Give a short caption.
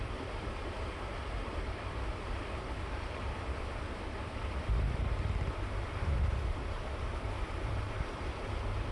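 Wind buffeting the microphone.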